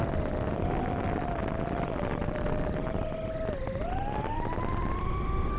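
FPV mini quadcopter's brushless motors whining in flight over heavy wind rush. The whine holds a steady pitch, dips briefly about three and a half seconds in, then glides steadily higher.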